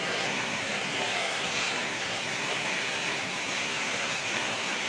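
Heavy rain driven by strong wind, a steady dense hiss of water pouring down, with a brief louder swell about two seconds in.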